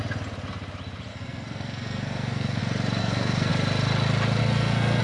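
Quad bike engine running as it drives closer: a steady, pulsing drone that dips briefly about half a second in, then grows louder from about one and a half seconds in.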